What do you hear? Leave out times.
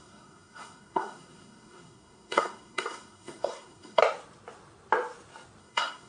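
A wooden spoon scraping and knocking against a metal bowl and an aluminium baking tray in about a dozen short strokes, as a cooked minced meat and liver mixture is spooned out and spread.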